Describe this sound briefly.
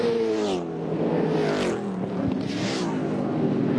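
Several historic racing cars pass one after another at speed. Their engines rev up and drop back repeatedly, the pitch climbing and falling through gear changes.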